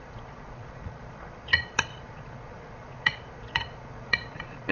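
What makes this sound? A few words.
spoon and bowl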